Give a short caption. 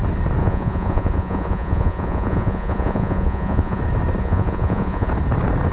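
Helicopter in flight, heard from on board: steady rotor and engine noise with a deep thrum and a faint steady whine.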